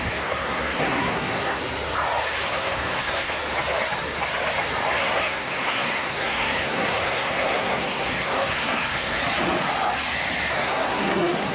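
Hot-water pressure washer jet spraying the truck's cab panels and wheel: a steady hiss of water over a low steady hum.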